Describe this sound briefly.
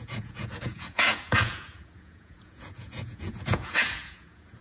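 Chef's knife cutting the peel off a whole lime in strips on a plastic cutting board.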